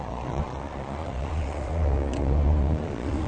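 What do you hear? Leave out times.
Wind rushing over the microphone of a camera on a moving road bike.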